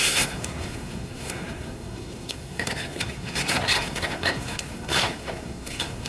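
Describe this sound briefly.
Origami paper crinkling and rustling in faint, irregular bursts as fingers fold and crease a small model.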